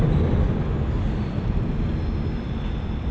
Wasser, drei Brücke drüber, Knarzen, Güterzug, Urban